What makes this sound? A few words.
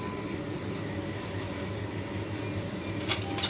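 store ambience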